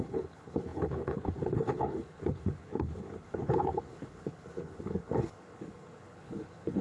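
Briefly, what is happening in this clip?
Wood pieces handled and fitted into a joint, with scattered small knocks, taps and scrapes.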